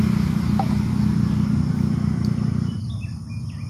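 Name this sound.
engine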